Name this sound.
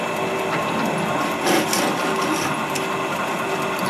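metalworking tools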